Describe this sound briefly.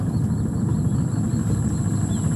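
Low, steady outdoor rumble, most likely wind buffeting the microphone, with a thin steady high whine above it and a few faint clicks and chirps.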